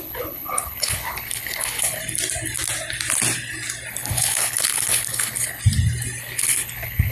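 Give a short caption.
Clear plastic pages of a coin album crinkling and crackling as they are handled and turned, an irregular run of sharp crackles.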